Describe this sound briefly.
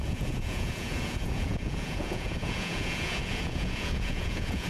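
LHB passenger coach running at speed, heard from its open doorway: a steady wheel-on-rail rumble with clicks over the rail joints.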